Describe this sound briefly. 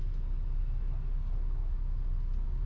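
Bus engine and road noise heard from inside the cabin: a steady low rumble.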